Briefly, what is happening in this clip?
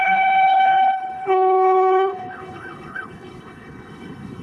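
Indian Railways WAG-7 electric locomotive sounding its horn.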